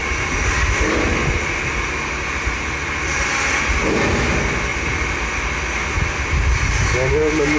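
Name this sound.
wind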